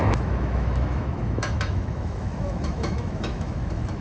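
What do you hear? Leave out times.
Steady low rumble of a street-stall gas wok burner under a wok of egg frying in oil.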